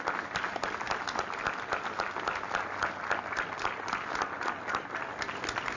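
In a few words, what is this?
crowd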